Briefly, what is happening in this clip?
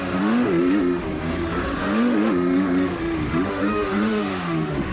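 Kawasaki KX250 four-stroke motocross bike engine at full effort, its pitch climbing and dropping over and over as the throttle is opened and closed and it shifts through the gears on a fast lap. Heard close up from the rider's camera.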